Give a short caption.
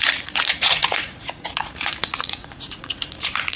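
Foil wrapper of a Magic.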